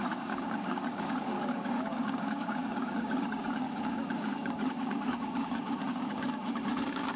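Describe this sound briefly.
Miniature scale-model spark-ignition V8 engine running steadily, a fast even patter of firing.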